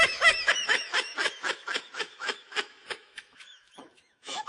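Rapid high-pitched, squeaky laughter in short rising-and-falling bursts, about four a second. It trails off about three and a half seconds in, and a few more bursts come near the end.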